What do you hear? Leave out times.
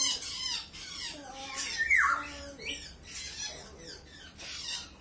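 Caged birds chirping over and over in short, high calls.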